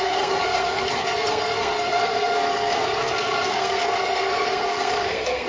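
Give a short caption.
Electric drum-type sewer snake running, its 18-inch drum spinning the steel cable in the drain line.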